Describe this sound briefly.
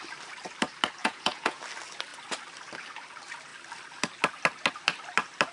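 Stream water trickling steadily, under scattered sharp knocks and taps of bamboo poles against stone as they are set and shifted on a rock pile, some of them in quick runs.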